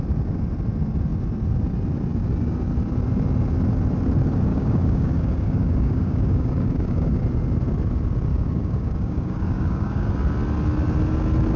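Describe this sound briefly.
Kawasaki Ninja 650R parallel-twin motorcycle, first running slowly at low revs.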